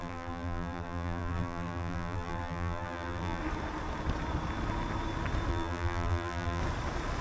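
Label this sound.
wind noise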